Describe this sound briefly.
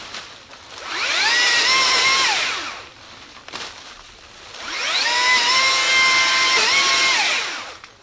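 Makita DUA301 cordless pole saw's brushless motor and chain running in five bursts as it cuts into branches, each burst spinning up to a high whine and winding back down; the pitch wavers under the load of the cut.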